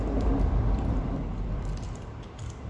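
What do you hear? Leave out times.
Close-up eating sounds: chewing boiled shore crab (kasag), soft and squishy.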